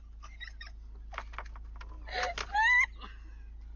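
A person's high-pitched, wailing scream about halfway through, its pitch rising, with short gasping cries just before it, over a steady low hum.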